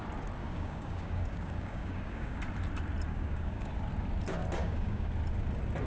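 Steady low rumble of passing road traffic and wind while riding a bicycle, growing slightly louder, with a handful of sharp clicks and ticks scattered through it.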